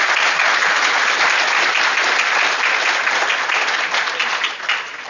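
Audience applauding, many hands clapping steadily, then thinning out and fading near the end.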